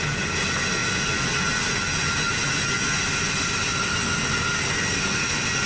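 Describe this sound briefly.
Steady hum and whine of running machinery, several steady tones over a low rumble.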